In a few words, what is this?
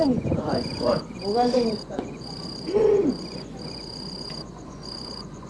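cricket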